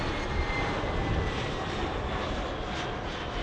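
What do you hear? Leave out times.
Airliner's engines passing by, a whine in two tones that falls in pitch as the aircraft goes past.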